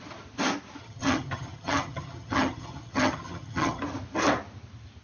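Handsaw cutting through a plywood strip, with regular back-and-forth strokes about one and a half a second that stop shortly before the end.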